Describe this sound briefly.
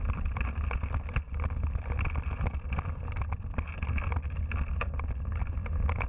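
Mountain bike riding a rough dirt trail, heard from a handlebar-mounted camera: a steady heavy rumble of wind and vibration on the microphone, with the rattle and many small clicks of the bike and tyres over the ground.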